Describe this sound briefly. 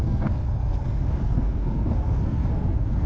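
Wind buffeting the microphone: a steady low rumble of wind noise, with a few faint ticks.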